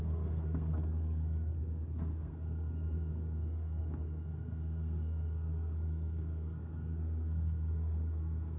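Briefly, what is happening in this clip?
Cabin noise of a high-wing turboprop airliner taking off: a loud, steady, deep drone of the engines and propellers, with rattles during the runway roll.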